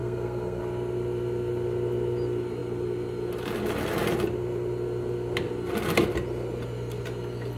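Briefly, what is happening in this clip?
Sewing machine running steadily as it sews an understitch along a seam, a continuous motor hum, with a few brief noises at irregular moments.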